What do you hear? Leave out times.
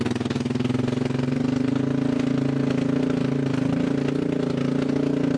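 Loud straight-piped exhaust of an Arctic Cat ATV engine running under way, holding a steady note.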